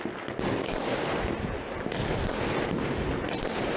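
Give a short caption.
Fireworks going off in quick succession: a dense, continuous crackling with frequent sharp bangs and pops.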